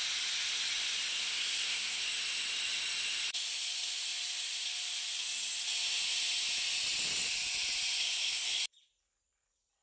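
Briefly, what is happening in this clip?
A power tool running steadily on a steel block clamped in a vise.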